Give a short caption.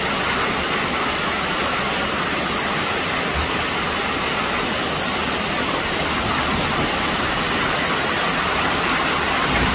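Heavy rain mixed with small hail falling on clay roof tiles and paving: a steady, dense hiss.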